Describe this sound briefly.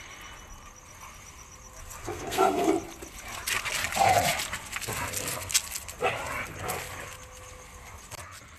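Street dogs fighting.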